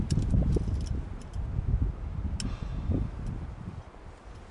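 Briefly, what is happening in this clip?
Metal climbing hardware (carabiners and cams) clinking and jangling as gear is sorted on a belay ledge, over repeated heavy low rumbles of wind on the microphone.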